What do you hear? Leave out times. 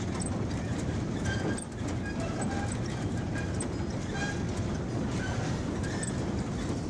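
Antique steam locomotive's whistle blowing one steady note, with a brief dip.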